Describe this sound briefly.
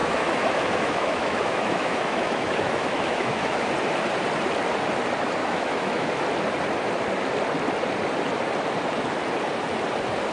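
Shallow river riffle: water running steadily over a stony bed, an even rushing sound.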